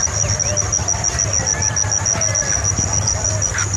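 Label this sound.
insect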